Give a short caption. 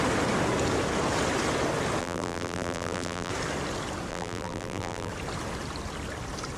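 Sea surf washing onto a sandy beach, mixed with wind rumbling on the microphone.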